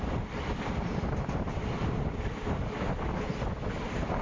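Heavy wind buffeting the microphone over the steady rumble of a passenger train running at speed, with the microphone held out in the slipstream beside the coach.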